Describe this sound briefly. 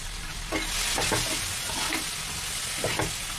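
Chopped tomatoes sizzling in hot oil in a frying pan while a steel spatula stirs them, scraping and tapping against the pan several times.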